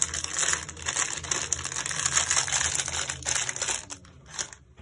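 Clear plastic bag crinkling and rustling as hands push a small string of LED lights back into it. The crackling dies down about four seconds in.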